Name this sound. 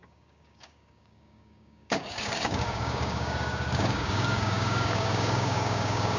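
mower engine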